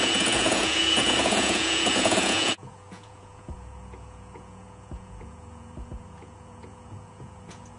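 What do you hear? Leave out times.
Electric hand mixer beating a milk and sugar mixture in a glass bowl.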